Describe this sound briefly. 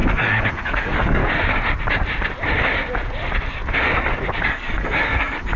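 A runner's own footsteps striking a tarmac path at a steady stride.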